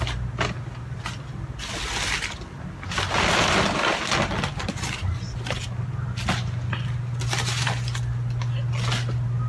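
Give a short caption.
Paper banknotes rustling and crinkling as they are handled and sorted, in short bursts with a few longer stretches of crumpling. A steady low hum runs underneath.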